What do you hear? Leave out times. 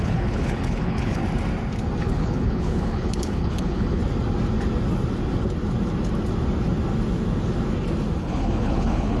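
Airbus A380 cabin noise in cruise flight: a steady low drone with a few faint clicks.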